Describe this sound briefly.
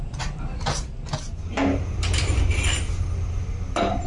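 A metal spoon stirring thick batter in a stainless steel bowl, a fast run of clinks and scrapes against the bowl.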